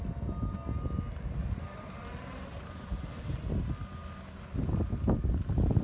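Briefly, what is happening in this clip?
Caterpillar 299D2 compact track loader running under a steady diesel engine hum.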